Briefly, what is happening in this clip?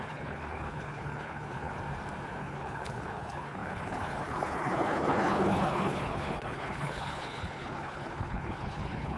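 CSX diesel locomotives of a six-unit light engine move running past, their engines making a steady low drone.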